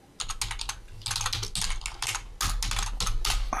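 Typing on a computer keyboard: a quick, dense run of keystrokes entering a short file name, starting about half a second in and stopping just before the end.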